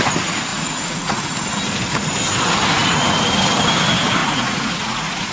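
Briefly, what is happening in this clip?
Military transport helicopter's turbine engines and rotor running.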